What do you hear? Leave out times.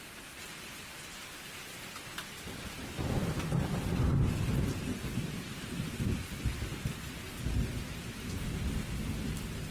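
Thunder rolling over steady rain.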